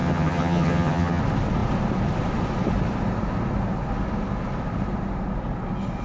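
Engine and road noise of a 2012 Jeep Grand Cherokee's 5.7 L HEMI V8 at speed, heard from inside the cabin. The sound is steady and slowly gets quieter.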